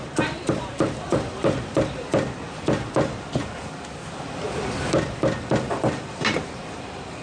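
A Chinese cleaver chopping through char siu onto a thick round wooden chopping block: a steady run of knocks, about three a second. It pauses about three and a half seconds in, then several more strokes follow.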